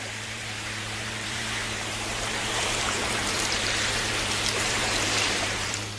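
Sea waves washing on a beach: a steady rushing noise that swells slowly, with a low hum beneath it. A few faint clicks come in the second half as a cassette is loaded into a portable cassette player and a key is pressed.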